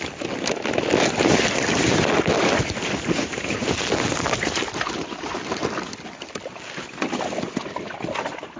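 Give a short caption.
Rough, crackling handling noise of a camera microphone rubbed and jostled against clothing as it is carried, mixed with wind buffeting the microphone.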